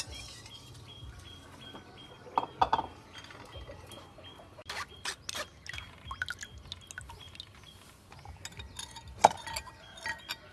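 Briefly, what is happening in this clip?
Metal spoon clinking and scraping against glass and ceramic bowls while a mixture is stirred, in a run of short irregular clicks.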